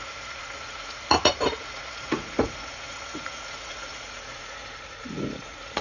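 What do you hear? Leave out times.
Sharp clinks of a bowl and utensil against an open steel pressure cooker as chopped tomatoes, garlic and onions are tipped in on top of raw ground meat.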